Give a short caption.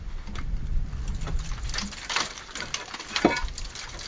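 Old curved clay roof tiles knocking and scraping against each other as they are lifted by hand off a wall top and handed down, with many short irregular clicks.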